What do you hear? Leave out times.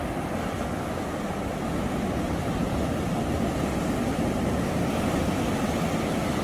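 Rough sea surf, a continuous heavy wash of breaking waves that slowly swells and eases.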